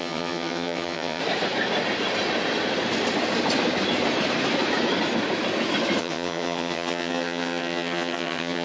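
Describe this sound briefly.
Freight train of autorack cars rolling past with steady wheel clatter.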